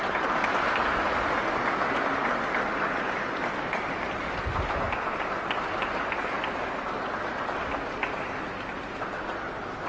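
An audience applauding steadily. The applause swells at the start and slowly thins out.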